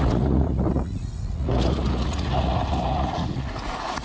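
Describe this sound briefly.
Mountain bike descending a loose, dusty gravel trail at speed: tyres and bike rattling over the stones, with steady wind rush on the microphone.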